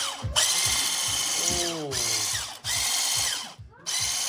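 Hand-held electric whisk running in a stainless steel bowl of cookie dough, its motor whining in bursts that stop and start again three times, with the whisk knocking against the bowl.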